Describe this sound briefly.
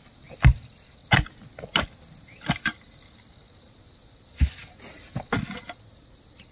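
Insects chirring steadily and high-pitched.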